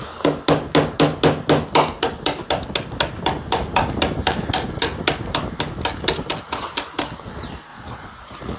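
A rapid, even series of sharp knocks or taps, about five a second. They are loudest for the first couple of seconds, then go on more weakly and stop about seven seconds in.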